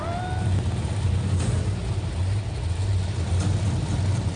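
Monster truck engines idling with a steady deep rumble. A short rising whistle sounds about a quarter second in.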